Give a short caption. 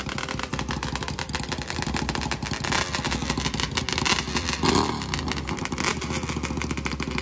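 ATV and dirt-bike engines running and revving, a fast steady engine pulsing with revs rising and falling now and then.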